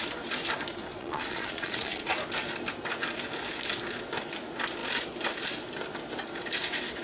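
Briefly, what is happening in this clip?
Aluminium foil being crinkled and pressed into shape by hand: a steady run of irregular small crackles and clicks.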